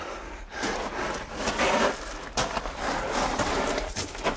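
Footsteps crunching on loose rock and gravel of a mine tunnel floor, irregular steps with scuffing in between.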